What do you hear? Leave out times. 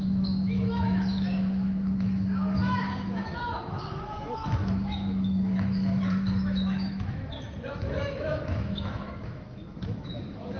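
Basketball dribbled on a hardwood gym floor during play, with scattered voices of players and spectators echoing in the large hall. A steady low hum runs underneath, cutting out and returning a couple of times.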